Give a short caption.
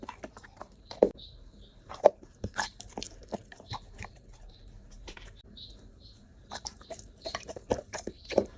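A dog chewing and crunching food from a plate, with wet mouth smacks.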